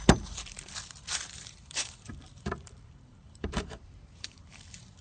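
Claw hammer knocking nails into a wooden fence board: about six sharp, unevenly spaced knocks, the first two close together, with a short high ring at the first blows.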